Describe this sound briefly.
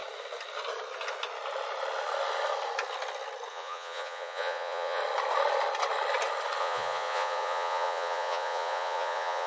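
JCB 3DX backhoe loader working: its diesel engine running, growing louder and quieter as the load changes, with the rattle and scrape of the loader bucket and its linkage.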